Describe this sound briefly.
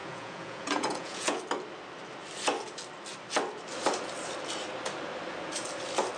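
Kitchen knife chopping garlic fast on a wooden cutting board.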